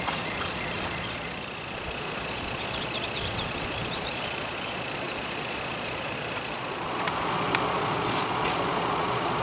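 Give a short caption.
Insects, crickets by the sound, trilling steadily in a very high, fast-pulsed buzz.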